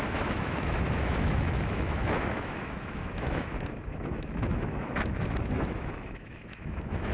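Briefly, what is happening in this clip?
Wind rushing over a helmet-mounted camera's microphone at skiing speed, mixed with skis hissing and scraping over hard-packed snow.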